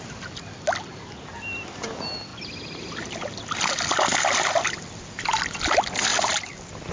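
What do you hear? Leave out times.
Pond water splashing and sloshing in several short bursts.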